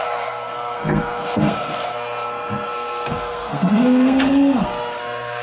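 Electric animal clippers running with a steady buzzing hum while shaving a goat's coat. A couple of short knocks come in the middle, and a brief low call that rises, holds and falls sounds about three and a half seconds in.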